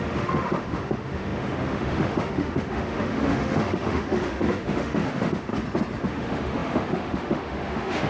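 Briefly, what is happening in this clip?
Coal train's gondola cars rolling past: steel wheels on the rails making a continuous clatter, thick with rapid, irregular sharp clicks.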